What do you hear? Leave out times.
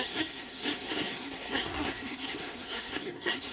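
Spirit-communication (ghost box) app on a phone playing at full volume: a steady scratchy static with short crackling flickers.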